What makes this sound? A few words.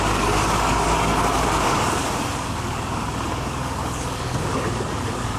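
wind noise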